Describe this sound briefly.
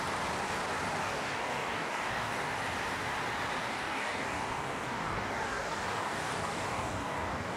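Steady road traffic on a busy city street: cars and motorbikes running past.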